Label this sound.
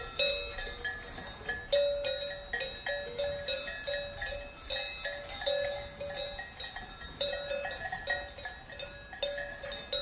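cowbell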